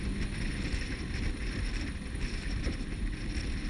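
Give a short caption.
Jet boat running: a steady engine drone with a low hum under a constant rush of noise.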